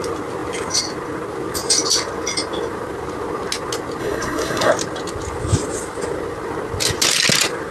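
Plastic Lego bricks clicking faintly now and then as they are handled and fitted together, then a louder half-second clatter near the end as the homemade Lego spinning top is let go and tips over without spinning.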